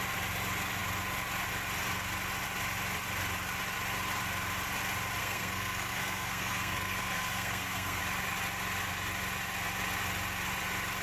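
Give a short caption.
Inboard engine of a small wooden outrigger fishing boat running steadily at cruising speed, with water rushing past the hull and spray from the wake.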